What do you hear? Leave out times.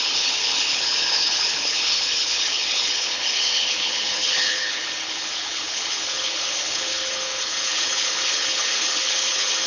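Benchtop table saw running and cutting a shallow groove along wooden boards pushed flat across its table: a steady motor hum with the even hiss of the blade in the wood.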